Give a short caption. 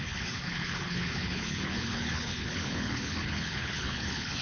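LPG gas-welding torch flame burning with a steady hiss while aluminium is fused with filler rod.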